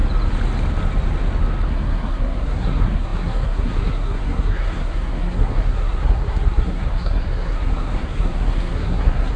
Funchal, Marina - morning seagulls
fair-sized flock of seagulls occupying the roof of the building across the harbor. waves splashing on big chunks of concrete. three guys finishing their Friday party, coming to sit at the end of the pier, drinking beer and talking vigorously.